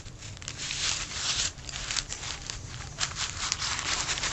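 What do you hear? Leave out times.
Black plastic mulch film crinkling and tearing in irregular rustles as a hand-held bulb planter is pushed through it into the soil to cut a planting hole.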